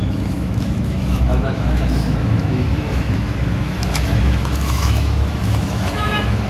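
Crispy battered fried chicken wings being bitten and chewed, with a few sharp crunches, over a steady low background rumble.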